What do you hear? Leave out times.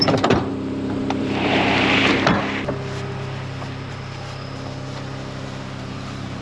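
Compact track loader's diesel engine running steadily, its hum shifting in pitch a few times.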